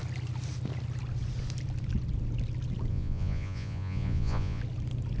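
A spinning reel's bail arm clicks shut just after the start. Under it runs a steady low rumble, with a few faint ticks later on.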